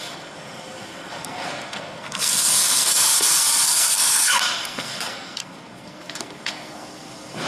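Cordless drill-driver running for about two seconds, driving a screw into a motorcycle part, then winding down with a falling whine. A few light clicks and knocks follow.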